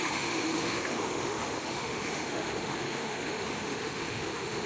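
A thick jet of water gushing steadily from an irrigation pump's outlet pipe into a concrete tank, rushing and splashing into the water below.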